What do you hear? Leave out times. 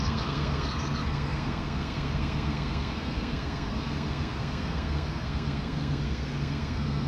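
Boeing 787-8's Rolls-Royce Trent 1000 turbofan engines running steadily at low taxi power as the airliner taxis, a continuous jet engine hum and hiss.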